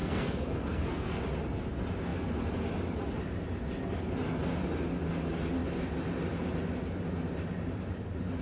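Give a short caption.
LM-99AVN tram in motion, heard from inside the car: a steady rumble of wheels on rails and running gear, with a low hum under it.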